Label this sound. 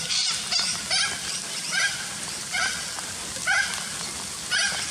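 animal call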